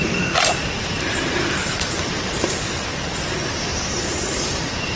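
Trail camera being handled on a tree: a brief rustle just after the start, then a sharp click about two seconds in and a softer click just after, over a quiet woodland background.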